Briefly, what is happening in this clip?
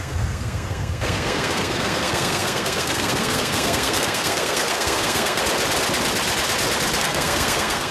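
Massed automatic gunfire from many machine guns firing at once along a firing line, a continuous dense rattle with no pauses.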